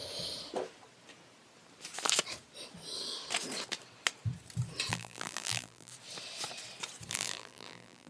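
Rustling and crinkling handling noise from homemade paper-and-cotton figures being moved around in a plastic basket, with irregular light clicks and knocks.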